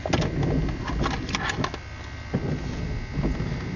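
A pen scratching on paper while a note is written, with paper rustling: a quick run of short scratchy strokes in the first two seconds, then a few more, over a low steady rumble.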